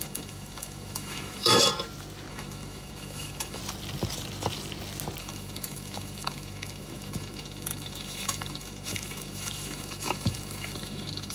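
A metal spoon clinks sharply once against a stainless steel tray about one and a half seconds in, followed by soft squishing and light taps of gloved hands folding and pressing a mashed-potato shell closed around minced-meat filling, over a faint steady hum.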